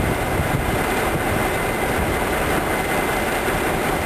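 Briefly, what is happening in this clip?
Diesel freight locomotives idling with the train stopped: a steady rumble and hiss with a faint steady high tone running through it.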